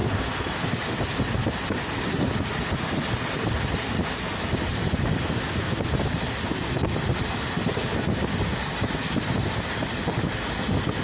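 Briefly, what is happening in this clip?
Steady noise of a train running, heard through an open barred carriage window: wheels on the rails and rushing air, with wind buffeting the microphone.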